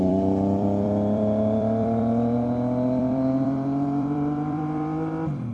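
Motorcycle engine accelerating, its pitch rising slowly and steadily, then falling away quickly a little before the end as the throttle closes.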